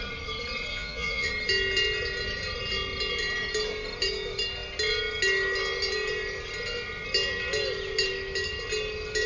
Tolmin, Slovenia - Cows with bells
Cows on pasture. Lom Uši pro, mixPreII
Slovenija, 25 June 2022, ~08:00